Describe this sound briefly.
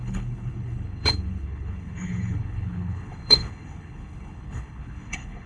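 Touch taps on an Android car head unit's touchscreen: three sharp click-beeps with a short high tone, at uneven spacing, with fainter fingertip ticks between.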